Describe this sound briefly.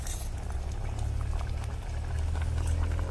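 Chana dal bubbling in jaggery syrup in a metal pot, with scattered small pops over a low steady rumble.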